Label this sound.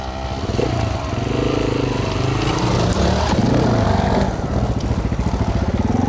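motorcycle engine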